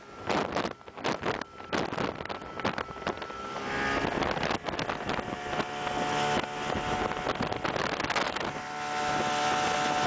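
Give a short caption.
Small motorboat running at speed over choppy water.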